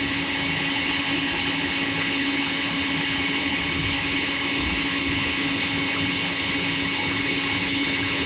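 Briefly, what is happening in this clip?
Bridgeport Torq-Cut CNC mill's DC servo drive moving the table along the Y axis during homing.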